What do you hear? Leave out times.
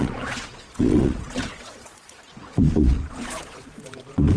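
Canoe being paddled: swishing, splashing paddle strokes in the water.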